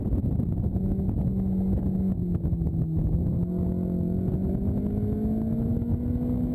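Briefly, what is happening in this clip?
Honda S2000 AP1's high-revving 2.0-litre four-cylinder engine at full effort through an autocross course, heard from inside the open cockpit. Its pitch rises and falls repeatedly with throttle and gear changes, over a heavy rush of air and road noise.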